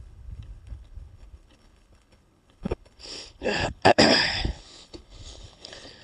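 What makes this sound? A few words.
person sniffing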